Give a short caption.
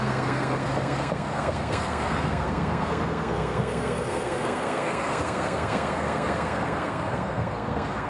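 Heavy trucks passing on a motorway: tyre and diesel engine noise.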